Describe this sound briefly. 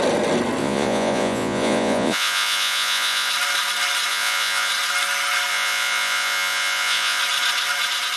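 Drill press running, its twist drill boring tap-drill holes for 8-32 screws into metal bar stock, with a steady running noise and a low hum.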